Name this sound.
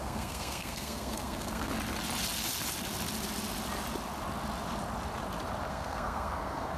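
bicycle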